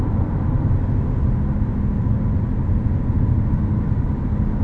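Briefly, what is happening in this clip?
Steady in-cabin road noise of a 2022 Infiniti QX55 cruising at highway speed: tyre and wind rush over a low hum from its 2.0-litre variable-compression turbo four.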